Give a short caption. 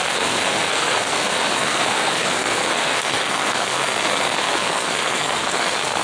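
Steady rush of muddy floodwater pouring over a submerged road and culvert, mixed with heavy rain.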